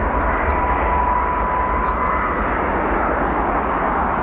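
Airbus A330-200 airliner's twin jet engines running steadily as it flares and lands on its main gear. A steady whine in the engine noise fades out about halfway through.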